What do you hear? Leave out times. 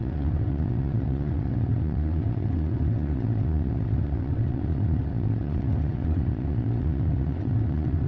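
Steady road and engine rumble inside a car's cabin while cruising on a freeway.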